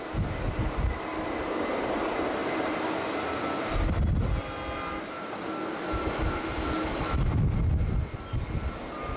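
Jet engines of a Boeing 737-800 running on the runway: a steady roar with a thin whine, while strong gusts of wind buffet the microphone.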